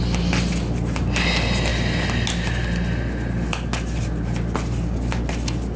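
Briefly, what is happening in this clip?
A deck of tarot cards shuffled by hand: irregular soft clicks and snaps of card edges slipping against each other, over a steady low hum.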